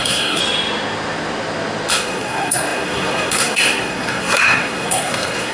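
A spoon, a small container and the lid of a stainless-steel mixer-grinder jar clinking and knocking against the jar as it is filled and closed: several separate sharp clinks, the loudest about three quarters of the way through.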